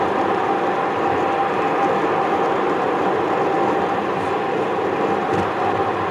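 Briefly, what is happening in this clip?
Car driving noise picked up by a dashboard camera.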